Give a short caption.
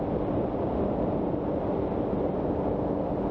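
Steady rush of airflow over the onboard camera of a Bixler 3 RC plane in flight, with the faint even hum of its electric motor and propeller running at constant throttle.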